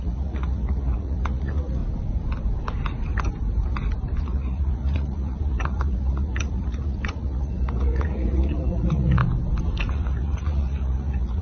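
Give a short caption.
A baby macaque chewing and smacking on a piece of bread: irregular small wet clicks of its mouth, over a steady low rumble.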